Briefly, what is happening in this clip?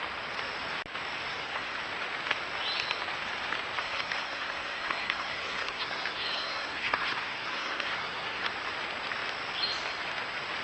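Night insect chorus in late summer.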